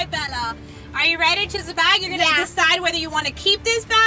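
Girls' voices talking excitedly, over a faint steady low hum.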